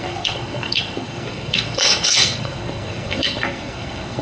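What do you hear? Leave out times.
Close-up eating sounds of a person eating fish and rice by hand.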